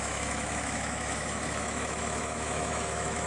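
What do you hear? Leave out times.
Tractor engine running a rotavator that churns clay.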